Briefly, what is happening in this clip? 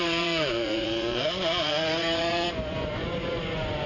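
100cc two-stroke motocross bike engine at racing speed, revving up and dropping back over and over as the rider goes through the gears and backs off for turns and jumps. Wind and exhaust hiss are heard from the rider's helmet camera.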